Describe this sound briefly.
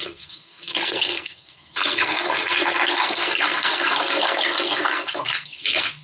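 Thin stream of water from a shower head splashing into a plastic bucket of water.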